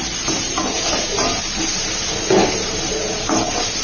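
Chopped onions and green chillies sizzling in hot oil in a stainless steel kadai, with a steady hiss. A spatula stirs them, scraping against the pan at irregular strokes throughout.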